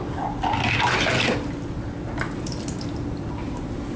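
Water splashing and dripping in a small plastic toy car-wash basin about a second in as a die-cast toy car is moved through it, followed by a few faint plastic clicks.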